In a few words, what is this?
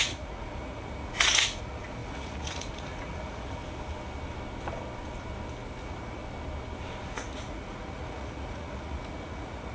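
handling noise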